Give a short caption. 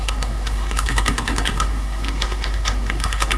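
Typing on a WASD Code v2 mechanical keyboard with Cherry MX Clear switches, which are tactile but not clicky: quick runs of keystrokes in several bursts with short pauses between them.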